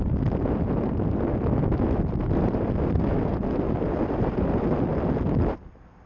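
Wind buffeting the microphone of a GoPro Session action camera during paraglider flight: a loud, steady, low rush of airflow noise that cuts off abruptly near the end.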